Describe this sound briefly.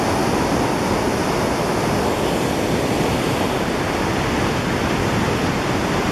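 Baspa River rushing in full flow over rocks: a loud, steady rush of white water.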